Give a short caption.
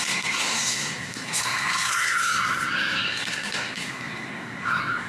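Plastic piping bags crinkling as they are squeezed, with scattered light clicks and taps of handling on the work table.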